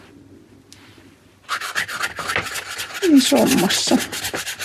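Paintbrush scrubbing acrylic paint onto sketchbook paper: a run of quick, scratchy back-and-forth brush strokes that starts about one and a half seconds in.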